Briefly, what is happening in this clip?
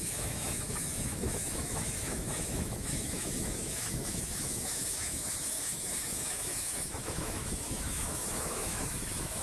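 High-pressure washer spraying water against the cab of a Volvo FH 500 truck, a steady loud hiss.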